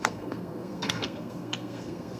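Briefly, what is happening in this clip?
Plastic soda bottle being handled and drunk from.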